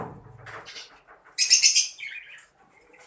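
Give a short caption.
Caged Fischer's lovebirds chirping in short, scattered calls and fluttering their wings as they shift along the perch.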